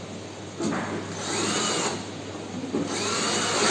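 Cordless drill-driver running in two bursts of about a second each, turning screws in the sheet-metal cabinet of a washing machine, its whine rising in pitch as each burst starts.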